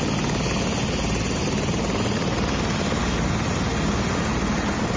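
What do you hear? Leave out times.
Helicopter running on the ground close by: a steady high turbine whine over loud, constant engine and rotor noise, with the fast, even beat of the rotor blades underneath.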